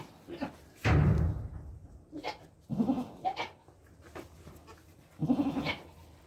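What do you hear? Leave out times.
Nigerian Dwarf goats bleating.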